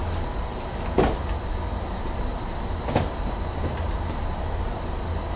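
Steady low rumble of office ventilation with a faint steady whine, and two sharp knocks on the desk about two seconds apart, from papers and objects being handled.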